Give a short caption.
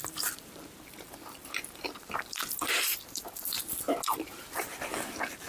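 Close-miked chewing and biting of crunchy pieces of spicy buffalo meat eaten by hand, with many irregular crunches and mouth sounds.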